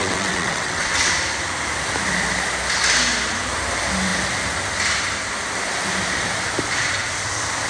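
A pair of dumbbells set down on a rubber gym floor with a thud right at the start. Then a steady rushing background noise, with a soft breathy swell about every two seconds and a small click near the end.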